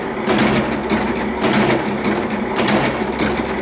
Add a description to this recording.
werkhalle - kettenherstellung - maschine 05, aufnahme mit direktmikrophonie stereo, soundmap nrw - social ambiences - sound in public spaces - in & outdoor nearfield recordings